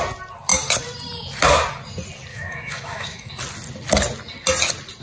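Metal spoon knocking and clinking against a stainless-steel bowl while stirring grated beetroot, carrot and apple, a handful of irregular strikes.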